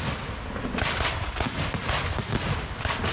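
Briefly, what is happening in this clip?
Fireworks display: aerial shells launching and bursting in a rapid, unbroken run of bangs.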